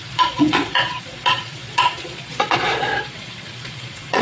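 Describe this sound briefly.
Chopped onions sizzling in oil in a stainless steel wok, with a metal spatula repeatedly scraping and knocking against the wok and a plate as minced garlic is pushed off into the pan.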